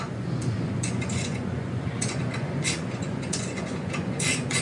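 Light, irregular metallic clicks and clinks as the small metal parts of a bandsaw's upper blade guide assembly are handled and fitted together, a little louder near the end.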